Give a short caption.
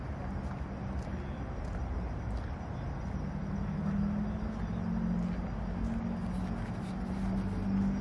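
Steady low outdoor rumble of distant road traffic.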